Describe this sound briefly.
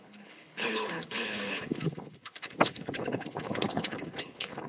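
Work noise from fitting an aluminium rain gutter: scattered knocks and clicks of metal parts and tools being handled.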